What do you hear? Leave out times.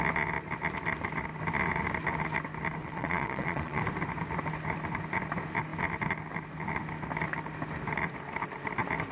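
Mercury 115 hp four-stroke outboard running at speed, pushing a 19 ft boat, over the steady rush of the wake.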